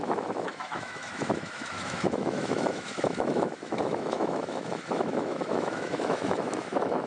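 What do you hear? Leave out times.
Diesel engine of working heavy earthmoving equipment, its loudness rising and falling, with a faint whine that dips and rises in pitch.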